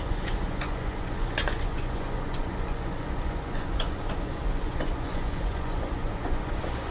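Scattered light clicks and ticks from hands working among the motorcycle's plastic wiring connectors and frame, over a steady low rumble.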